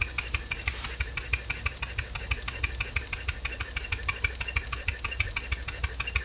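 H. E. Boucher S62 two-cylinder marine steam engine running slowly at about 2 psi, with an even, quick ticking of about seven beats a second. There is a little squeaking, whistling sound from its exhaust.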